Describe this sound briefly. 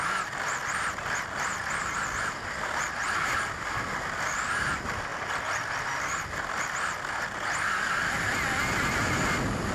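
XRAY XB4 1:10 electric four-wheel-drive buggy at speed, heard from a camera mounted on the car: a high motor and drivetrain whine that rises and falls in pitch with the throttle, over tyre and wind noise.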